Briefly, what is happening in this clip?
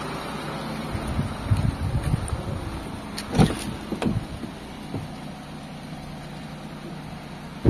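A car engine idling steadily.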